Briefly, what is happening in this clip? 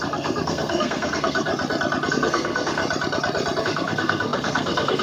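Miniature model engine running steadily as it drives a small water pump, with a fast, even chatter.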